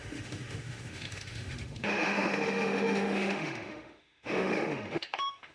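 Kitchen tap running as fruit is rinsed, then an electric blender runs for about two seconds, slows with falling pitch, and after a short stop runs again briefly and winds down.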